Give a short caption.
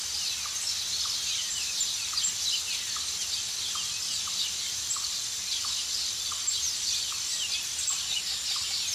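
Woodland birdsong: many birds chirping and whistling together in a dense dawn-chorus ambience over a steady high hiss.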